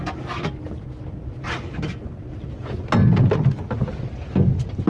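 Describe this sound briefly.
Handling noise as a fish net is unhooked from a quay wall and lifted toward a small boat: rustling and scraping with scattered knocks.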